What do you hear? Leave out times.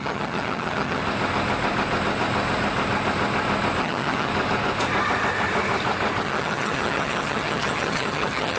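Household washing machine running: a steady mechanical sound with a fast, even pulse.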